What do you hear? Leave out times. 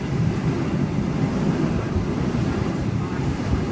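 Sydney Trains Waratah double-deck electric train passing along the platform close by: a steady, loud rumble of wheels on the rails.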